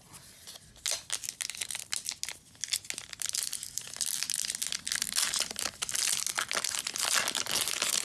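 A foil baseball-card pack wrapper (2020 Topps Update Series) being torn open and crinkled by hand: scattered sharp crackles that become a dense run about three seconds in and stop just before the end.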